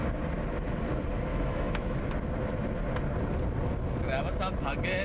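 Steady rumble of a car's engine and tyres heard from inside the cabin while driving, with a few faint clicks. Voices come in near the end.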